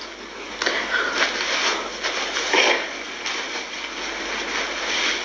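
A woman crying: sniffling and breathy sobs between her sung lament.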